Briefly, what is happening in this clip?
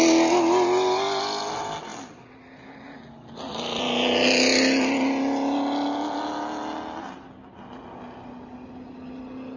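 Outlaw late model race cars' V8 engines passing repeatedly on a paved oval, each pass swelling and fading, with the engine note rising and falling as the drivers lift and get back on the throttle.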